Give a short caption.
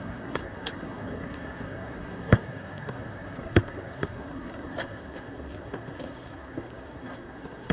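Basketball bouncing on an asphalt court.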